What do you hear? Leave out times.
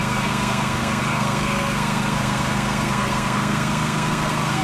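Diesel engines of parked fire trucks idling with a steady low hum.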